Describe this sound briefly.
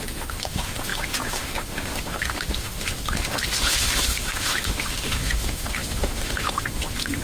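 Light splashing and trickling of shallow muddy water, with many small scattered clicks and rustles.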